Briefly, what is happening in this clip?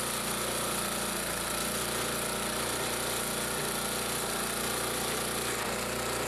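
Multi-blade chopper-shredder grinding machine running steadily at constant speed while being fed, its blades grinding material into a pile at the outlet.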